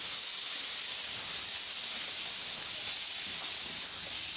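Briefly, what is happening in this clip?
Steam locomotive rolling slowly past with steam escaping at the cylinders: a steady hiss with no clear puffing beat.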